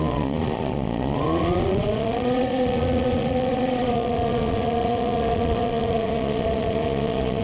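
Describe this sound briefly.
Electric motor and propeller of a depron flying wing running steadily, heard from on board with wind rushing over the microphone.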